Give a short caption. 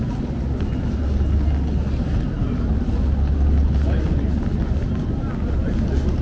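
Busy pedestrian street ambience: passers-by talking over a steady low rumble of city noise.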